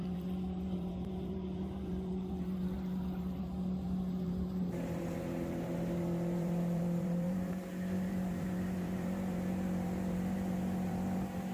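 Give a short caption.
Mercury outboard with a water-jet drive running hard as the boat planes at speed.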